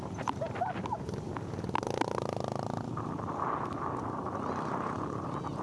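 Pit bike engines running, one louder for about a second some one and a half seconds in, then a steady higher engine drone.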